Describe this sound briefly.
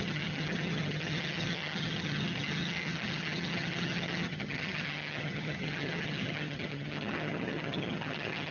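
Medium tanks running: a steady low engine drone under a rough, crackling rush of noise.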